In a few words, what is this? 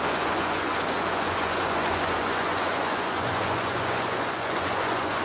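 rain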